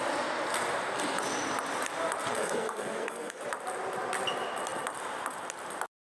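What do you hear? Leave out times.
Table tennis balls clicking off the table and off rubber bats in quick, irregular succession during backhand flick play in a large hall.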